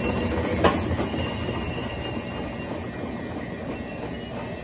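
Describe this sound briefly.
Brastemp BWH15 top-loading washing machine spinning its basket with a wet load of jeans and sweatshirts while draining: a steady motor hum and rumble with the drain pump running.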